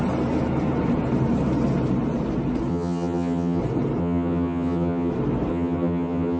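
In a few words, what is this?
car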